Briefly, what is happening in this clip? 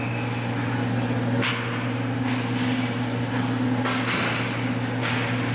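Ice hockey game in a rink.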